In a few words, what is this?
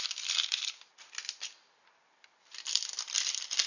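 paper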